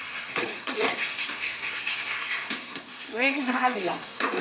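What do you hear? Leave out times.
Curry sizzling in an iron kadai while a metal spoon stirs and scrapes it, with sharp clinks of metal on the pan.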